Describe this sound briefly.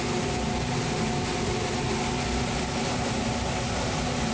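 A fan running: a steady whirring hum with several steady tones over a wide hiss, unchanging throughout.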